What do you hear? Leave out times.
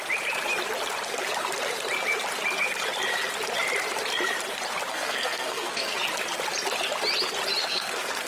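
Steady sound of flowing water with birds chirping over it at intervals.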